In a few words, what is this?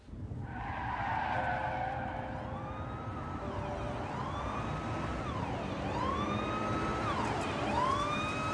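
police siren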